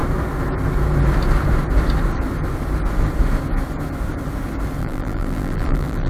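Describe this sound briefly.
Steady low engine and tyre noise of a car driving, heard inside its cabin.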